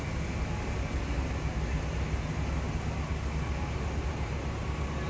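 Steady low rumble of vehicle noise with an even hiss over it, holding level throughout.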